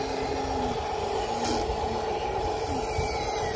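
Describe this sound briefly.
Electric motors and gearboxes of a Huina RC excavator and RC dump truck running: a steady two-note whine throughout.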